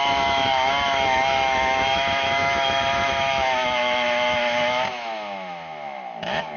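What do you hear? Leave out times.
Large two-stroke 070 chainsaw ripping a coconut log lengthwise under load, its engine pitch wavering as the bar cuts the soft wood.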